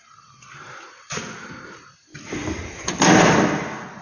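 The hinged metal door of a residential breaker panel being swung shut and latched: a light click about a second in, then a loud, sharp clack about three seconds in as the door closes.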